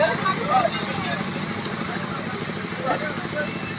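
Indistinct chatter of several people, with brief voice fragments, over a steady low background hum.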